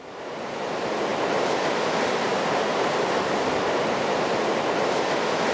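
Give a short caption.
Ocean surf washing onto a beach.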